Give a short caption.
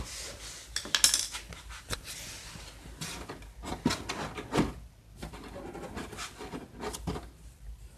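Screwdriver and hands working a screw and plastic wheel-well trim: scattered irregular clicks and knocks.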